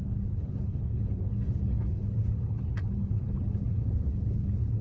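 Car cabin on a gravel road: the steady low rumble of tyres and road noise, with scattered light ticks.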